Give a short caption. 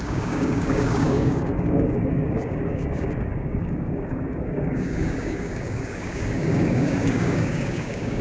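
Wind buffeting the microphone with a deep rumble, over sea waves washing against shoreline rocks.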